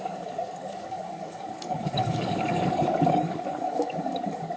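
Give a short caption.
Scuba diver breathing through a regulator underwater.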